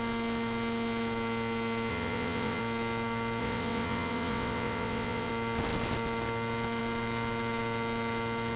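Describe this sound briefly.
Electric motor and propeller of a small FPV model plane running at steady throttle.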